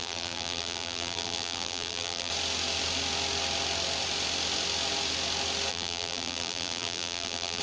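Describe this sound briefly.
Steady fan hum and airy hiss of room ventilation, unchanging throughout.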